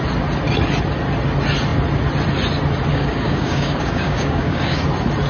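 Hands handling a small folded piece of thick white paper card, giving a few soft rustles and rubs of paper against skin and table.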